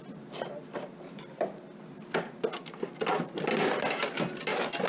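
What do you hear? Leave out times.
Clinking and clattering of metal and plastic parts being handled as a television is dismantled for scrap: scattered sharp clicks and knocks.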